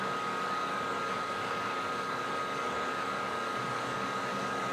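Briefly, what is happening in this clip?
Milling machine spindle running steadily with a high whine while an end mill cuts into a metal block.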